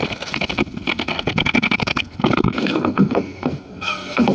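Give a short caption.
Knife chopping green onions on a wooden cutting board.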